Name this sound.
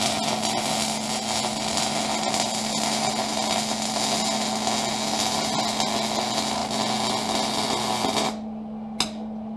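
welder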